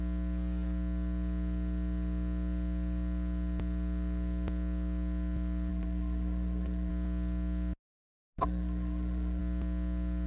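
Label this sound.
mains hum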